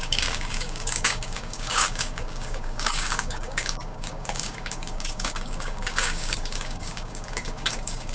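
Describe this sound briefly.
Foil trading-card pack wrapper crinkling and tearing as it is slit open with a blade and pulled apart, with repeated sharp crackles. A faint steady low hum lies underneath.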